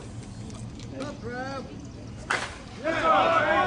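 Slowpitch softball bat striking the ball for a high fly ball: a single sharp crack about two and a half seconds in, then voices calling out.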